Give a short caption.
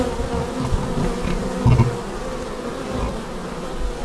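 Honeybees buzzing at a hive entrance: a steady drone from the crowd of bees, with individual bees' buzz rising and fading as they fly in close.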